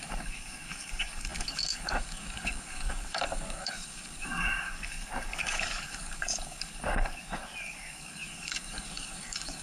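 Irregular clicks, taps and knocks of fishing tackle being handled in a kayak, with a rustling stretch midway and two louder knocks about two and seven seconds in.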